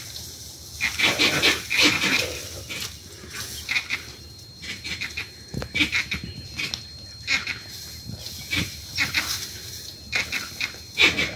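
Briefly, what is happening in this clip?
African wild dogs and a spotted hyena attacking a live impala, with a steady stream of short, high-pitched squeals and cries one after another.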